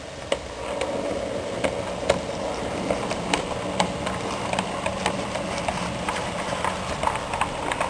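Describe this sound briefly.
HO scale model train rolling along the track.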